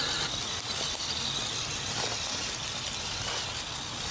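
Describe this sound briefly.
Traxxas TRX-4 Sport RC crawler driving over dry leaf litter.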